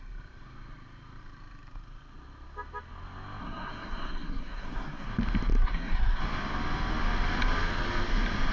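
Motorcycle engine accelerating away from low speed, its pitch rising through the revs as the bike picks up speed, with wind and road noise building on the bike-mounted camera's microphone. Two sharp knocks a little past halfway are the loudest sounds.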